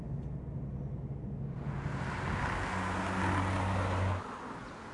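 A car driving past: its tyre and engine noise builds from about two seconds in, peaks with a low engine hum, and falls away sharply a little after four seconds.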